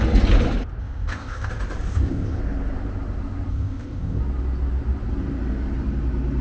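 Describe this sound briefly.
Ford F-150 pickup's engine starting and running, its pitch shifting as it moves off. After an abrupt drop in level, the truck drives in from a distance as a quieter, steady engine hum.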